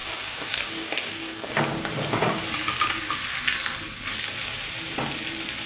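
An egg frying in butter in a small pan, sizzling steadily, with a few scrapes and taps of a spatula against the pan.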